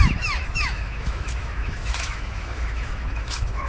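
Crows calling: a quick run of overlapping downward-gliding calls in the first second, then a few single harsh calls spaced out after it.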